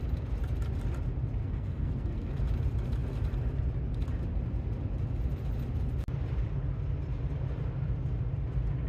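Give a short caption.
Steady low rumble aboard a large ferry under way.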